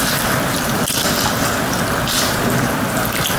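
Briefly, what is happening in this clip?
A hand swishing and rubbing whole wheat berries soaked for 8 hours in a bowl of water, with a few short splashes over a steady hiss.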